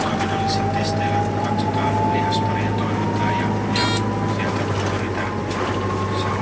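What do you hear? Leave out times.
Inside a city bus under way: a steady low engine drone with a thin whine that rises slowly in pitch as the bus gains speed, and light rattles of the interior.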